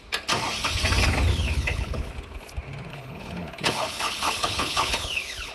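Outlaw mini skid steer's engine being started: a click, then the engine cranking and turning over for several seconds. It eases off briefly and picks up again, not yet settled into a steady idle.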